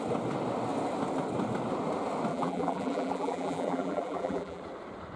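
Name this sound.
steam train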